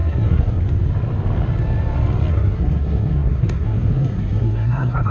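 Steady, loud low rumble of race-convoy vehicles running close by, with a single sharp click about three seconds in.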